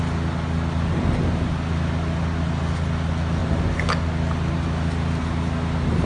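A steady, low engine hum runs throughout, with a single sharp click about four seconds in as an ignition coil or its connector is fitted onto the engine.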